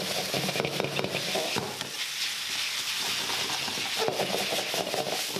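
Chow mein noodles and vegetables sizzling in a wok over high heat, with sauce just drizzled in. They are stirred and tossed throughout, with frequent sharp scrapes and clicks of the utensil against the wok over a steady hiss.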